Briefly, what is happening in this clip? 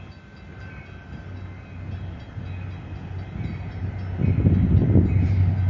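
Metra diesel locomotive approaching slowly.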